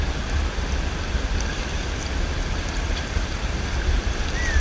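Shallow rocky mountain creek running steadily over stones, with a low rumble underneath. A short falling whistle is heard near the end.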